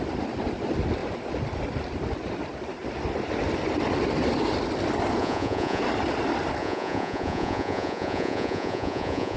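Sea surf washing in and small waves breaking in the shallows, a steady rushing noise that swells louder about three and a half seconds in.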